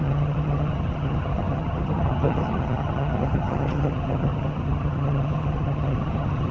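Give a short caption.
Vehicle cruising at highway speed: a steady engine drone with a low hum under constant road noise.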